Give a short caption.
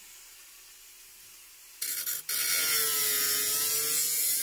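Angle grinder with a cut-off disc cutting through the car's sheet-steel rear bulkhead.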